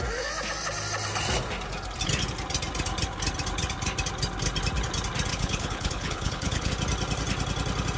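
Pressure washer's large gasoline engine being started: it turns over briefly, catches about two seconds in, then runs steadily at idle to warm up.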